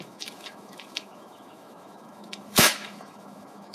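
A Daisy Powerline 880 multi-pump air rifle, pumped ten times, fires once about three seconds in: a single sharp crack. A few faint clicks come before it.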